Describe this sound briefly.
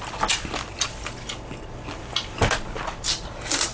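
Close-up eating sounds: chewing and biting food, with scattered sharp clicks and crinkles from handling food and chopsticks.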